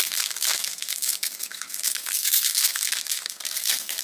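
Foil trading-card booster pack wrapper crinkling rapidly as it is handled and torn open.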